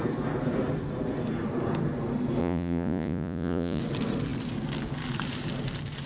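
Steady rushing noise with a low rumble and a hiss, dotted with scattered small clicks.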